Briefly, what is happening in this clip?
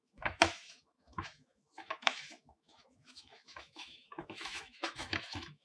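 A folded paper quick start guide being unfolded and handled, crinkling and rustling.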